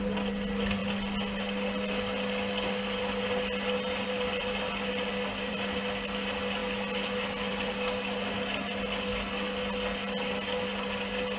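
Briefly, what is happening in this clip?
Indesit front-loading washing machine mid-wash with a load of towels.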